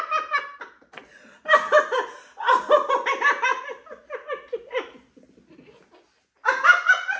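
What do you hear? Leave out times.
Two people laughing hard, in several long fits of quick pulsing laughs with short breaks between them.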